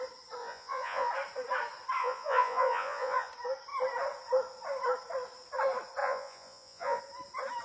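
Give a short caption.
A pack of hunting hounds baying: many short, overlapping bays and yelps in quick succession, broken by brief pauses. This is the voice the hounds give while trailing game.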